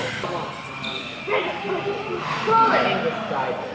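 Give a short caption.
Indistinct voices of people talking in a large hall, with no clear words.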